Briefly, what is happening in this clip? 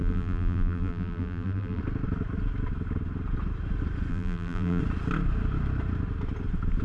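ATV engine running at varying throttle while riding a rough, leaf-covered trail, with rattles and bumps from the ride. A sharp knock comes late on.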